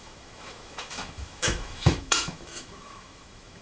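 Hands being wiped off on a cloth: a handful of short rubbing strokes with a soft thump, bunched between about a half and two and a half seconds in.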